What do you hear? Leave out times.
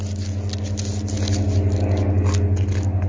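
Small saw edge of a metal survival card rasping at a thin bark-covered branch in short, scattered strokes, scraping off bark and wood shavings for fire tinder. A steady low hum runs underneath.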